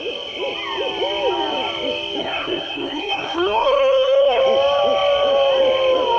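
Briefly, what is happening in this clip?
Night-time animal calls fading in from silence: many short, repeated hooting calls that soon overlap, over a steady, pulsing high trill.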